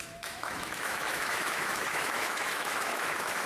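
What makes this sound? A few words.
audience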